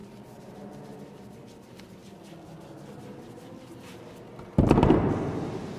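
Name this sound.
tissue rubbing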